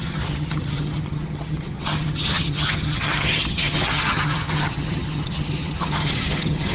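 Paper towel rustling and crinkling as it is rubbed over a freshly filled fountain pen's nib and barrel to wipe off the excess ink. The rubbing comes in rough bursts, starting about one and a half seconds in.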